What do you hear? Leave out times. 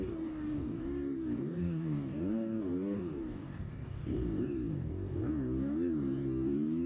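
Motocross dirt bike engine revving up and dropping back over and over.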